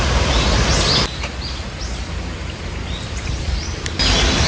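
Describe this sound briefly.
Small birds chirping again and again over a low outdoor rumble.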